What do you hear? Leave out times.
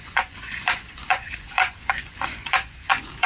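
Water buffalo cropping grass.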